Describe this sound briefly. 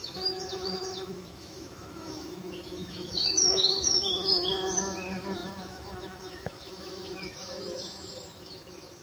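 Summer countryside ambience: insects buzzing steadily, with a bird singing in repeated phrases of quick falling notes that come in three louder bursts.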